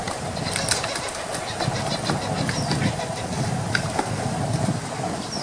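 Magellanic woodpecker pecking at a branch while foraging: a run of light, irregular taps, thickest in the first half, over a steady low background rumble.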